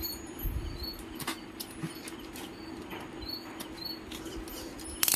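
Utility knife slitting and tearing the plastic shrink-wrap seal on a hard disk's cardboard box: scattered light scrapes and clicks, with one louder, sharper rip near the end, over a steady low hum.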